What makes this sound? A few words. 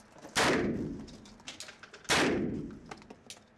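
submachine gun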